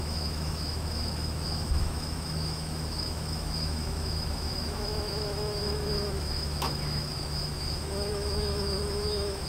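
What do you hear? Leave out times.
A steady, high, pulsing insect chorus over a low steady rumble.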